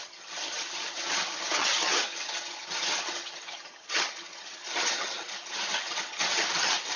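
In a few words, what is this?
plastic wrapping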